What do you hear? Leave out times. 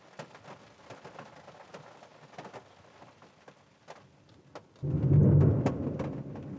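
Rain pattering on a car's roof and windshield, heard from inside the car.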